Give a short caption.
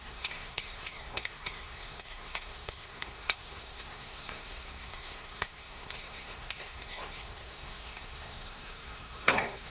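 Ground meat and diced vegetables sizzling in a frying pan while a utensil stirs them.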